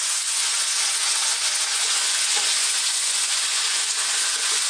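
Spinach and potato curry sizzling steadily in a nonstick frying pan, with a splash of water just added, while a spatula stirs it.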